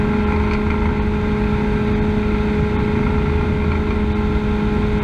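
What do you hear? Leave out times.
Ultralight aircraft engine and propeller running steadily under a heavy rush of wind across the open seats during a steep banked turn.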